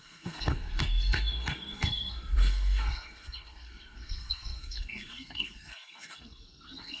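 A quick run of five sharp knocks, about three a second, with a faint ringing tone over the later ones, then a low thud. After that come soft bird chirps.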